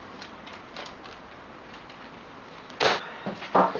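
Small parts handled and set down on a table: a few faint ticks, then two sharp clicks about three seconds in, less than a second apart.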